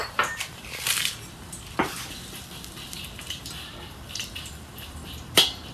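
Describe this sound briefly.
Scattered clinks and knocks of a metal spatula and utensils against a stainless-steel wok as smashed ginger goes into the hot oil.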